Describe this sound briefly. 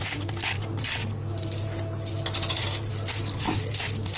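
Knife chopping dill on a cutting board.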